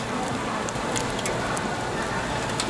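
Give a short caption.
Cooking oil sizzling steadily under flat dumplings frying on a griddle, with scattered small crackling pops.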